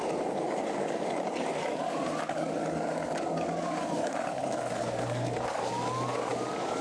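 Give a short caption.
Skateboard wheels rolling over a concrete sidewalk, a steady rumble broken by short clacks over the pavement joints.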